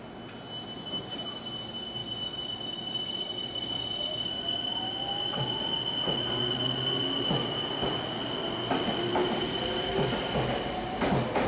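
Meitetsu 3100-series and 3700-series electric train pulling away from the platform. A high steady whine holds for most of it. From about a third of the way in, the motors' whine rises in pitch as the train speeds up, and the wheels start clicking over the rail joints more and more.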